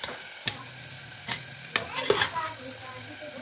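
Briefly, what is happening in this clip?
A metal spoon stirring and folding boiled rice through cooked vegetables and omelette in a steel pot. The rice rustles, with irregular scrapes and clinks of the spoon against the pot.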